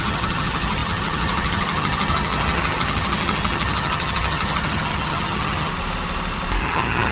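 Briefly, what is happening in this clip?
Heavy diesel lorry engine running at low speed, its low rumble growing gradually louder as the truck comes closer.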